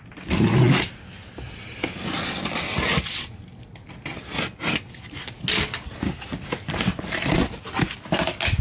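Cardboard box being opened: a dull bump, then a long hissing slice as a box cutter runs through the packing tape, then the flaps scraping, clicking and rustling as they are pulled back.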